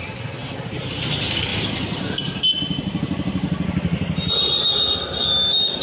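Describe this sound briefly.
Town street traffic.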